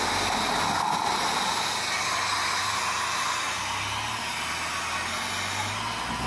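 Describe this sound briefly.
Handheld hair dryer blowing steadily on a husky's fur.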